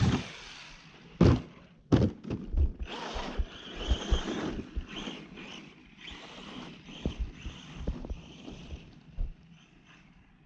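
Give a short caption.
Arrma Senton RC truck driving over snow, its electric motor whining in bursts as it speeds up and slows.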